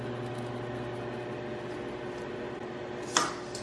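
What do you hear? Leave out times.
Scattered clicks and knocks from a tape measure and a board being handled at the saw, over a steady low hum.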